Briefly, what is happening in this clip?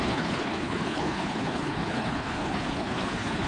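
Steady rushing of a swollen river pouring over rocks, its water high after heavy rain.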